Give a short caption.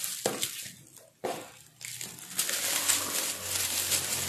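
Reel packaging being opened and handled: cardboard and plastic rustling and crinkling.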